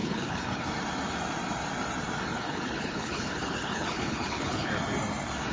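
Heat gun blowing steadily, shrinking the heat-shrink sleeve of a waterproof butt connector on a wire splice.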